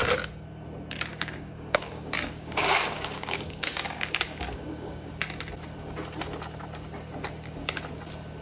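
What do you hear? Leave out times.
Kitchen clatter during cooking prep: a knife, bowls and utensils clicking and knocking many times.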